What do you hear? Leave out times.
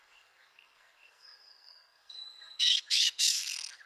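Orange-fronted parakeets (Eupsittula canicularis) giving harsh, screeching calls.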